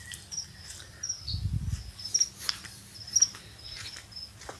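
Small birds chirping outdoors in short, high, repeated notes, with a soft low thump about one and a half seconds in.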